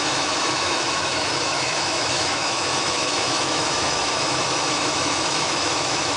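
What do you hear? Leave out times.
BWD5-40 stainless steel variable-speed booster pump running hard, drawing about 1.35 kW while pushing about 5,000 litres an hour at 4 bar, with water rushing through the pipework.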